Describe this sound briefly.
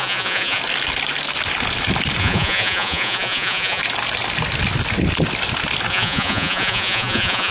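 Steady gushing rush of water: shower greywater running through a suspended split-bamboo irrigation channel.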